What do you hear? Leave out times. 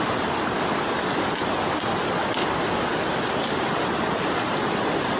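Shallow creek running over rocks, a steady rush of water.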